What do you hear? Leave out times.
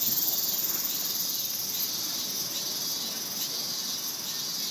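Insects chirping steadily in the background.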